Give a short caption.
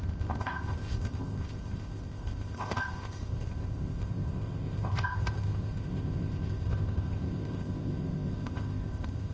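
A 5-ton truck's diesel engine running, heard inside the cab while the truck manoeuvres at low speed.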